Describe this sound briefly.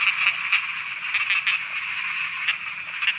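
Night chorus of many frogs croaking: a dense, steady layer of calls.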